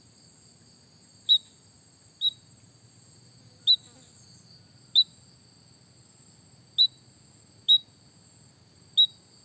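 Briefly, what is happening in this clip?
White-headed munia calling.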